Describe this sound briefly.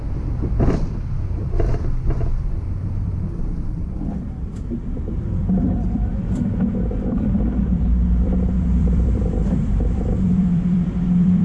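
City bus heard from inside near the front while driving: steady engine and drivetrain rumble with road noise, the engine note coming up at times as it pulls. A sharp knock.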